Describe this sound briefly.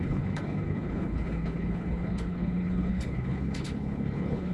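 Diesel railcar engine running under the cab.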